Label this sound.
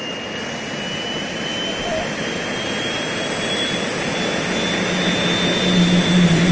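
jet engine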